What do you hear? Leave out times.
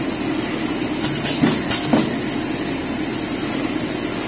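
Egg tart filling machine and conveyor running with a steady mechanical hum.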